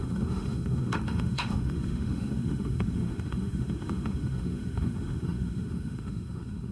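A steady low rumbling noise with a few faint ticks.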